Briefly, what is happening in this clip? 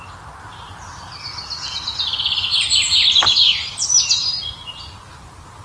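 Small songbirds singing.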